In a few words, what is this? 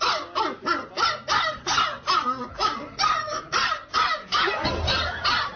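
dog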